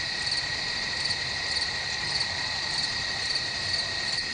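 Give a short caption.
A faint, steady night chorus of insects trilling high.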